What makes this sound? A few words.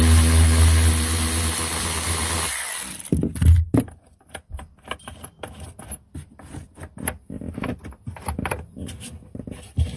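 cordless ratchet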